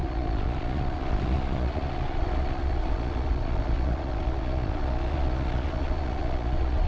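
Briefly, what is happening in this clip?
Honda NC750X's parallel-twin engine running at a steady ride, under a loud low rumble.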